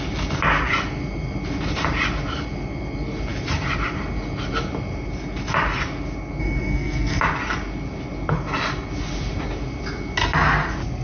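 A knife cutting down onto a cutting board: a handful of separate, unhurried knocks a second or two apart, the loudest near the end.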